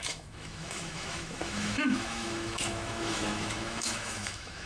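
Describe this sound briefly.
Close-up chewing of a carne asada taco on a soft corn tortilla: wet, irregular mouth clicks and smacks, with a few short closed-mouth hums of enjoyment.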